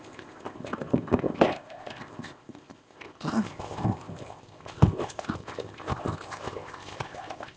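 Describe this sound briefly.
Jaguar cubs and a small dog play-fighting: short, irregular animal sounds and scuffles that come thick and fast through most of the stretch.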